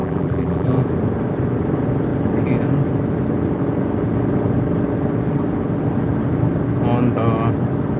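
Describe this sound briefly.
Steady road and engine noise inside a car cruising on a motorway, with a constant low hum running under the tyre rumble.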